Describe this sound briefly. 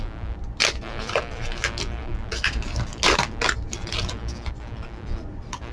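Plastic snack-bar wrapper crinkling in the hands in scattered short crackles as it is worked at to open.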